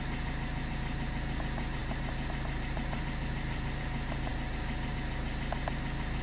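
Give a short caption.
Car engine idling steadily.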